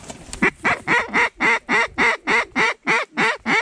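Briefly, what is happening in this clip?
Duck calls blown by hunters.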